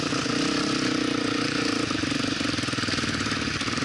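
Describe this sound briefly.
Sport quad (ATV) engine running under throttle while riding over sand, its revs rising and falling over a steady rush of noise.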